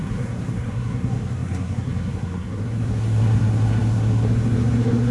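Rock buggy's 6-litre Chevy V8 running under load as the buggy crawls up a rocky slope: a low, pulsing engine note that grows louder about two and a half seconds in.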